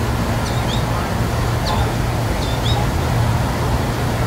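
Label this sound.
goldfinch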